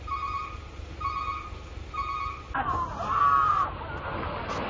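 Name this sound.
beeper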